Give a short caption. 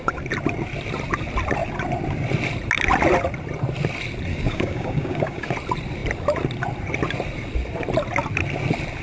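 Mountain stream heard through an underwater camera: a muffled rush of water with scattered sharp clicks and knocks.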